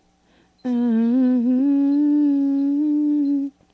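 A woman's voice holding one long, steady note for about three seconds, starting about a second in, with a small upward bend in pitch early in the note. Just before it, an earlier note drops in pitch and breaks off.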